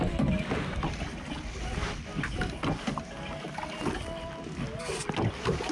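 Boat-at-sea ambience: water moving against a fishing boat's hull, with scattered small knocks and clicks.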